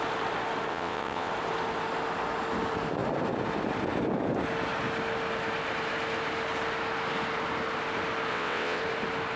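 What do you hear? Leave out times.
Engines of snow-removal vehicles running.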